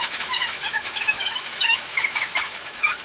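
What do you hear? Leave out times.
Plastic bags of cereal snack mix being shaken hard: a dense crinkling rustle of the plastic with the cereal pieces rattling inside.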